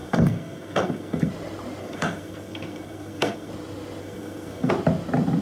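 A bottle and cloth being handled on a granite countertop: scattered sharp taps and knocks a second or so apart, bunching into a quick cluster near the end, over a faint steady hum.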